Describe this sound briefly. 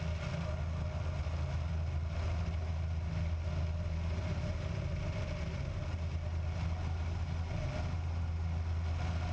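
Kitfox light aircraft's piston engine and propeller running steadily in flight, an even low drone, with air rushing past the outside-mounted camera.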